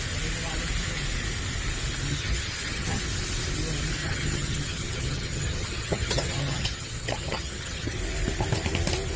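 Meat frying in a pan over a campfire, a steady sizzling hiss, with a few light clicks near the end.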